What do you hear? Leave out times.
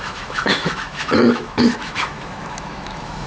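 Rag rubbed and dabbed across an oil-painted canvas in quick scratchy strokes.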